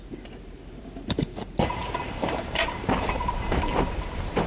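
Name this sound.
fence installation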